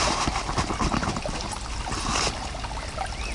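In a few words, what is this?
cook pot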